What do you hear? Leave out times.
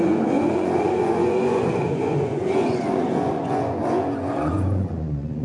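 A Ford Mustang GT's 5.0 V8 revving in two long swells while the rear tyres spin in a burnout.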